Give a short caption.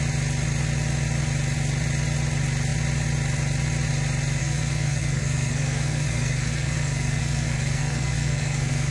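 Petrol pressure washer engine running steadily under load, with the hiss of the high-pressure spray striking the concrete path.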